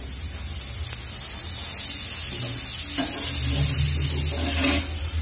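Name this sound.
frying food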